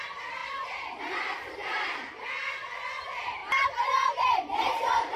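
A crowd of schoolgirls shouting slogans together in repeated bursts, getting louder about two-thirds of the way in.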